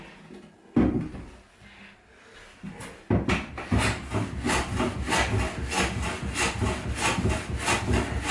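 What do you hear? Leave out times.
A few knocks on wood.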